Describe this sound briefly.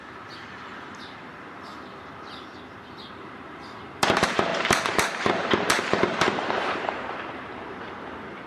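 Gunfire.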